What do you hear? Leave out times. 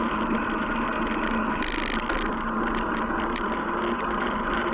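Steady road and riding noise from a bicycle-mounted action camera on the move: tyre and vibration rumble with a constant hum, punctuated by a handful of sharp clicks and knocks over bumps.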